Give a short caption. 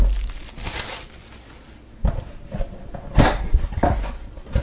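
Plastic shrink-wrap crinkling and tearing as it is peeled off a cardboard trading-card box, in a run of crackles and clicks.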